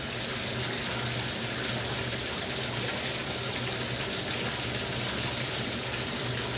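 Bathtub faucet running steadily at high flow into the tub. The water goes straight down the freshly snaked, now clear drain.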